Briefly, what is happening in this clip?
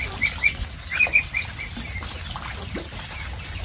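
Ducklings and chickens calling in a poultry pen.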